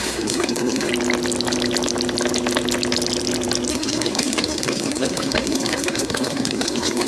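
Chicken karahi gravy with cream simmering in a wok, bubbling and crackling with many small pops, over a steady low hum.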